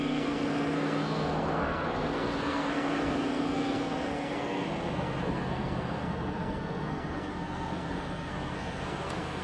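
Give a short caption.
Wood-Mizer LT35 portable sawmill's engine running steadily.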